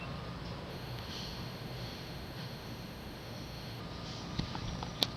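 Steady outdoor background noise, then a few sharp clicks in the last second and a half, the two loudest about half a second apart.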